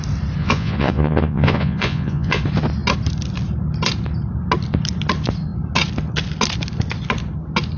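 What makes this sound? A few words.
machete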